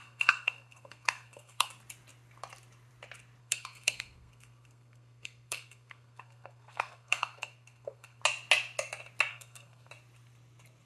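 Metal spoon clinking and scraping against the inside of a glass clip-top jar while stirring a thick oat and yogurt mixture: irregular clinks, a few to several a second, that die away about nine and a half seconds in.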